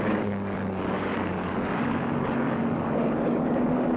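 Unlimited hydroplane's piston V-12 aircraft engine running at speed in a steady drone over the rush of the hull on the water. Its pitch steps up slightly about halfway through.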